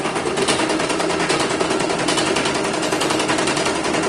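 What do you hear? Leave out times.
CNY portable embroidery machine stitching out a design, its needle clattering in a fast, even run of clicks over a steady hum. It runs without stopping, as a test stitch-out after repair of a machine that had gone totally dead.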